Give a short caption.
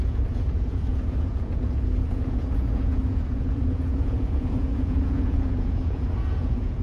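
A long freight train of covered box wagons rolling past: a steady low rumble of wheels on rail with a constant low drone and faint scattered clicks, unchanging throughout.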